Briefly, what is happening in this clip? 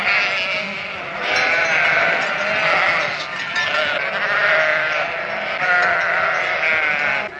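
A flock of sheep bleating, many calls overlapping with barely a pause.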